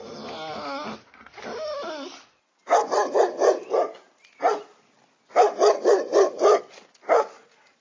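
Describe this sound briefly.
Dog barking in quick runs of short, sharp barks.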